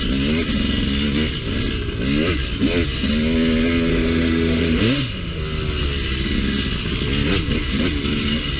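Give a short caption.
Dirt bike engine revving up and down over and over as the throttle is worked.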